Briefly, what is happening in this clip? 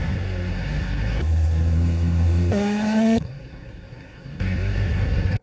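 Motorcycle engine running on the move, with wind rush.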